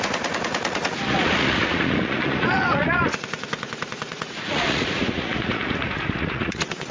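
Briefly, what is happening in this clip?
M249 light machine gun firing 5.56 mm rounds in three bursts of automatic fire.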